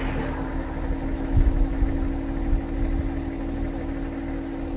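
A vehicle engine idling steadily, with wind gusts rumbling on the microphone for a second or two about midway.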